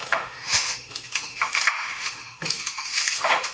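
Plastic cling film crinkling and crackling as it is stretched and pressed over a container of food, in a run of irregular crackles.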